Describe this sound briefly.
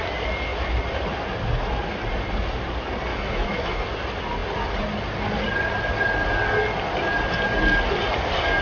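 A car wading through deep floodwater: a steady rush of water surging and splashing along the car's side and wheels over a low engine and traffic rumble. Thin high tones come and go several times.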